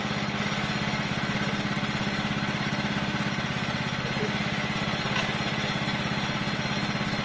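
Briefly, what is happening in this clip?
Norwood LumberMate LM29 sawmill's gas engine running steadily.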